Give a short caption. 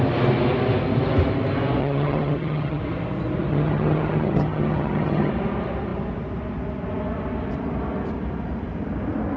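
Jet airliner flying low overhead.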